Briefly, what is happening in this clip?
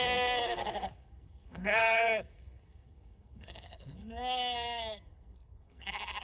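Zwartbles sheep bleating.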